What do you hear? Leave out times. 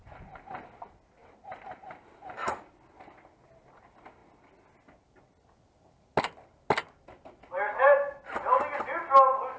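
Indistinct shouting voices of players, with isolated sharp cracks of airsoft fire.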